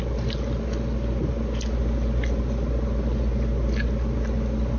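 Chewing a mouthful of pomelo, with a few short, wet clicks from the mouth now and then, over a steady low hum.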